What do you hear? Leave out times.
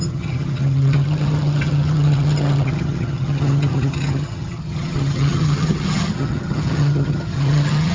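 Off-road 4x4's engine revving up and down over and over while rock crawling.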